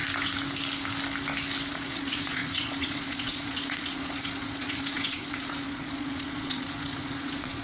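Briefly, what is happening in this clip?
Chopped onions frying in hot sesame oil in a clay pot: a steady sizzle full of small crackles and pops.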